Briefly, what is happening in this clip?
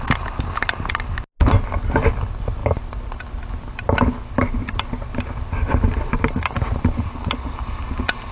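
Wind rumbling on the microphone in a rainstorm, with many irregular sharp taps of raindrops hitting the camera.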